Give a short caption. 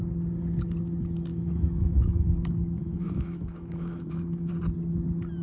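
Steady low motor hum.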